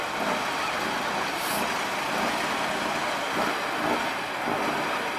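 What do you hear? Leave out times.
Tatra 813 6x6 trial truck's diesel engine working under load as the truck climbs a steep muddy bank, steady throughout, with a few short hisses.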